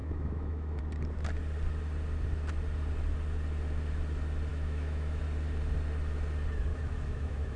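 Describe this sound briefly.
Yamaha FJR1300 inline-four motorcycle engine running at a steady cruise, a low constant drone with wind and road noise, and a few faint knocks.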